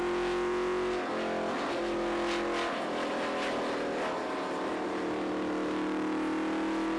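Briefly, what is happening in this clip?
Mercedes-Benz W 196 racing car's straight-eight engine running hard, rising in pitch and dropping briefly at each gear shift.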